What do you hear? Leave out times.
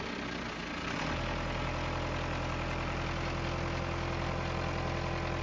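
Rebuilt Perkins M50 marine diesel running on a test stand during its first test run.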